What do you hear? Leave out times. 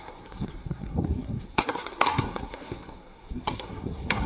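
Frontenis rally.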